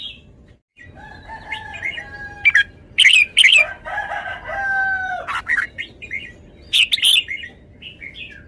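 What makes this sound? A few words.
bulbul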